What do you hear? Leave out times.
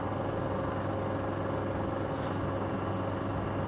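16 mm film projector running: a steady mechanical whir with a constant hum.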